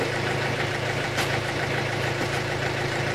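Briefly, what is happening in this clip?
Compact diesel tractor idling steadily while its backhoe hydraulics lift a ripper attachment.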